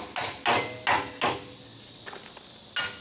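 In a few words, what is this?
hammer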